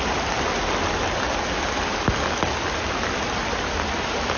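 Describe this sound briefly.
Steady rain falling, an even hiss broken by a few sharp clicks.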